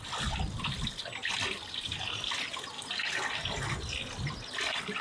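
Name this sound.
water tap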